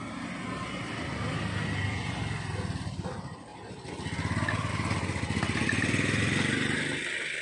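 Small auto-rickshaw engine running close by as the vehicle drives past. It throbs, grows louder, dips briefly, then swells again before fading near the end.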